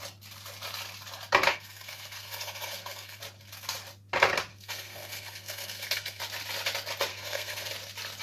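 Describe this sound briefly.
Foil wrapper crinkling and rustling as a bar of chocolate is unwrapped and broken up by hand, with a handful of sharp snaps scattered through, over a steady low hum.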